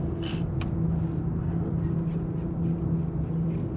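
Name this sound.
motor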